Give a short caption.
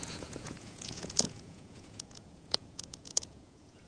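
Handling noise as the camera is moved.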